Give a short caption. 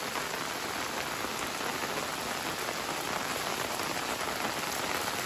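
Heavy rain pouring steadily onto a paved road and vegetation: a dense, even hiss that holds at one level throughout.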